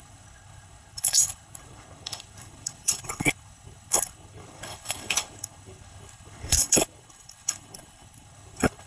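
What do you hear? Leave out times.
Sheet steel and a flat steel bar being handled in a bench vice: scattered light metallic clinks and scrapes.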